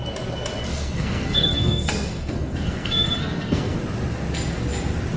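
Computerized flat knitting machine with its carriage travelling along the needle bed rails over a steady low hum, with clicks and short high-pitched chirps, the loudest about one and a half seconds in.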